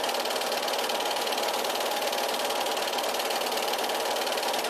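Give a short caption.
8mm film projector running with a steady mechanical whir.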